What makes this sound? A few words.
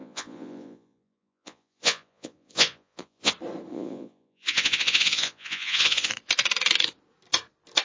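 magnet balls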